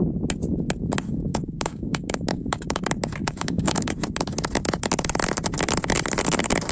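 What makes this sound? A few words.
firecrackers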